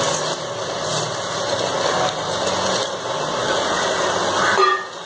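Soaked rice being tipped from a steel bowl into a pressure cooker of masala and spread by hand, a soft rustle over a steady low hum. A short, sharp sound comes just before the end.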